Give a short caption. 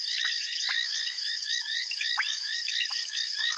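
Dense chorus of frogs calling: many short, high-pitched pips overlapping continuously.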